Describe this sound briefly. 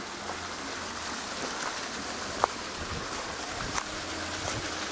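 Footsteps going down leaf-strewn timber trail steps, with a few sharp clicks, over a steady rushing noise.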